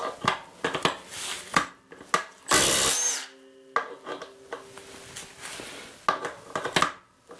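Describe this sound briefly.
Cordless impact drivers being handled and set up.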